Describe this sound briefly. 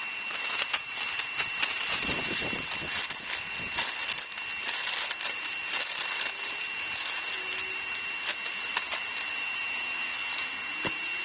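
Wood kindling crackling and snapping as it catches in a cinder-block charcoal forge.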